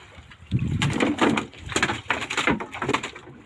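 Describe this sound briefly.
A freshly landed large fish thrashing on the floor of a wooden boat: rapid runs of thumps and slaps against the hull, coming in several bouts.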